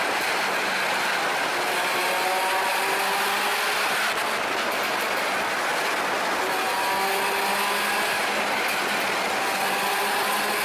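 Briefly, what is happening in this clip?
Suzuki SV400S motorcycle's V-twin engine running at speed inside a road tunnel, over steady wind and road noise; the engine note climbs in short glides again and again.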